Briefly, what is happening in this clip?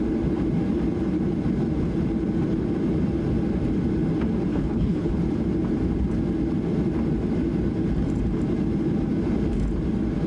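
Steady cabin noise inside a Boeing 737-800 taxiing, its two CFM56-7B turbofans running at taxi power.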